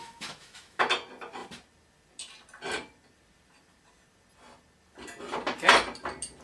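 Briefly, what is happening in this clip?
Metal clinks, rattles and scrapes in several short bursts as a hand wrench tightens the steel support rods of a fold-out table-saw extension wing in their brackets.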